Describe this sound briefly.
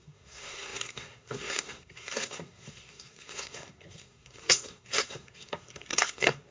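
Crisp crackling and crunching as hands press and break the dried crust of iceberg slime.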